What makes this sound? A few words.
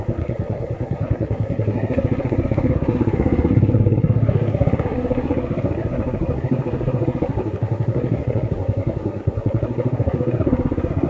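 motorcycle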